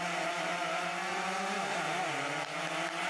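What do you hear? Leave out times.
Engine held at high revs.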